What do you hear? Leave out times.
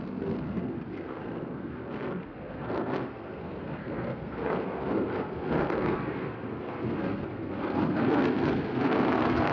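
Lockheed Martin F-35A Lightning II's single Pratt & Whitney F135 afterburning turbofan in a display flypast.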